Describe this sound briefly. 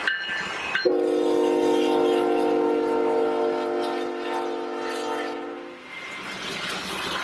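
Union Pacific diesel locomotive's multi-note horn blowing as the lead unit passes close by.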